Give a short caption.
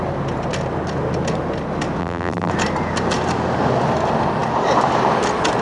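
City street traffic noise with a vehicle engine running as a steady low hum, under scattered light clicks and ticks.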